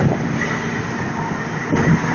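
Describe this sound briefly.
Street traffic.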